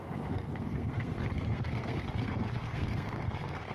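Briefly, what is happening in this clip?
Wind buffeting the microphone over the road and tyre noise of a moving vehicle, a steady rushing rumble that swells and dips.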